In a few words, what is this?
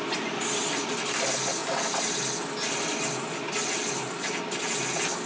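drawing tool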